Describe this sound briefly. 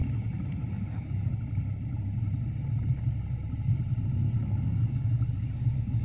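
Steady low hum of an underwater scooter's motor and propeller, heard through a GoPro's underwater housing, with an occasional click.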